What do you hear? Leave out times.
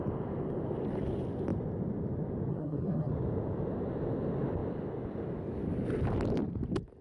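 Ocean surf: whitewater rushing around the phone as waves wash through, with wind buffeting the microphone.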